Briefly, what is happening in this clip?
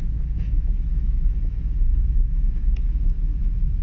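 Steady low rumble inside the cabin of a Boeing 777 taxiing onto the runway: engines and wheels heard through the fuselage.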